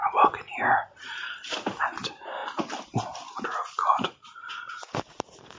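A man whispering close to the microphone, with a few sharp clicks near the end.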